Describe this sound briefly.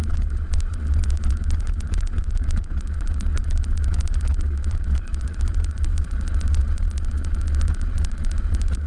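Cozy Mk4's rear-mounted pusher engine running steadily at low power, heard from inside the cockpit as a deep, even rumble while the plane rolls over the dry lakebed.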